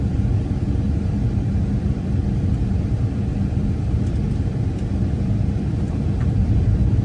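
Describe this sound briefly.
Cabin noise inside a Boeing 737-900ER airliner.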